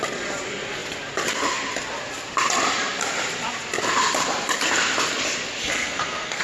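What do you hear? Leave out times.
Pickleball paddles striking a plastic ball in short, sharp pops at an irregular pace, from the rally on the near court and from games on the neighbouring courts, amid voices in a large indoor hall.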